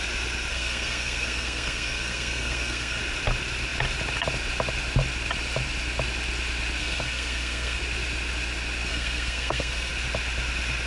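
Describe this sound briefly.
A pontoon boat under way, its motor and the rushing water heard as a muffled steady drone through a GoPro's waterproof case.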